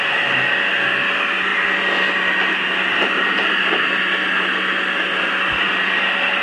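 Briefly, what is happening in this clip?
PureClean robot vacuum running across carpet: a steady whir of its motor and suction fan with a constant hum, holding the same pitch throughout.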